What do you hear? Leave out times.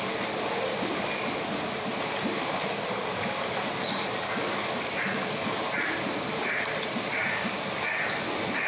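Steady rush of a stream with birds calling over it.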